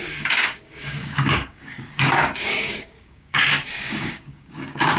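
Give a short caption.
Plastic toy building pieces, snap-together house walls and window panels, clattering and knocking on a wooden table as they are handled, in a string of short irregular knocks.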